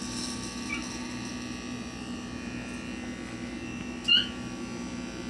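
Electric hair clippers buzzing steadily while trimming hair, with a short high-pitched squeak about four seconds in.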